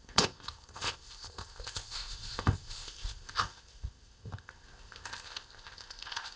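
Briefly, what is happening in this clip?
Plastic shrink-wrap being torn off a sealed trading-card box and crumpled by hand: irregular crinkling with scattered sharp crackles.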